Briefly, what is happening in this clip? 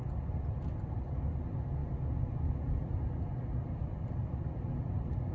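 Low, steady rumble of a moving car heard from inside the cabin.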